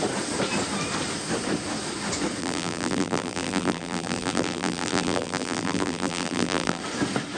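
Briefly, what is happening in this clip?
Steam-hauled passenger train running along the line, heard from an open coach window: a steady rumble of the coaches with wheels clicking over the rail joints.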